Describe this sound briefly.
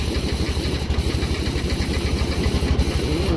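Work on a punctured truck tyre.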